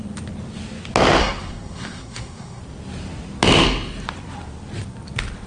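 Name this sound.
knife chop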